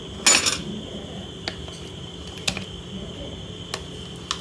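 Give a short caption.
A spoon and whisk clinking and scraping against a glass mixing bowl and a plastic cream tub while thick double cream is scooped out. There are about a dozen short, sharp clinks.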